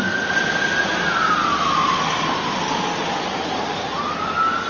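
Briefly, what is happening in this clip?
1999 Pierce Dash fire engine's siren wailing: a quick rise, a hold.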